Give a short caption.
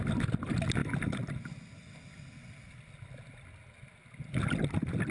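Scuba diver breathing through a regulator underwater.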